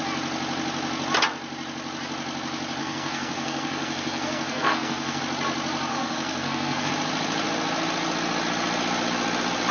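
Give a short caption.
Water-well drilling rig's engine running steadily.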